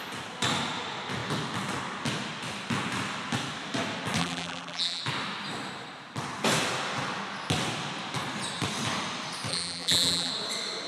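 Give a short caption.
Basketballs bouncing on a hardwood gym floor: irregular thuds in quick succession, with short high squeaks from sneakers on the floor now and then.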